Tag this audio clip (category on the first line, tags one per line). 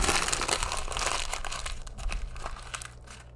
Sound effects > Objects / House appliances
Blue-brand
Blue-Snowball
crumple
foley
paper